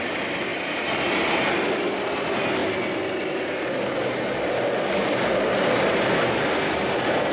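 Radio-controlled Case IH Quadtrac 600 model tractor's drive and tracks running steadily as it crawls over a soil pile, under the steady background noise of a busy exhibition hall.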